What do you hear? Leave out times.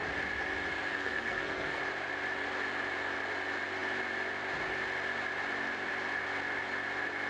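A running blower motor: a steady drone with a high whine.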